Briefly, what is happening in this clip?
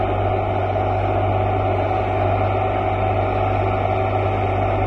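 Tractor engine running at a steady speed: a continuous low hum without change.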